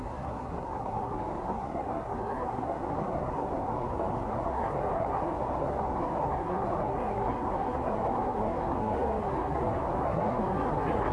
Berlin: Vermessungspunkt Maybachufer / Bürknerstraße - Klangvermessung Kreuzkölln ::: 08.09.2010 ::: 02:04